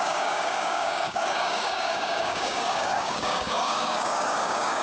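Vacuum cleaner running steadily with a rushing hiss as its nozzle sucks up dust from car interior trim; the sound dips briefly twice.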